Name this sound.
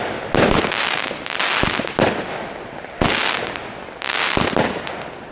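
fireworks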